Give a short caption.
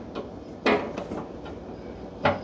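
Hand tools and screws clinking and knocking on metal.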